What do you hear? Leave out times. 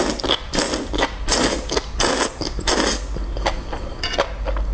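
A person chewing and slurping sauced enoki mushrooms.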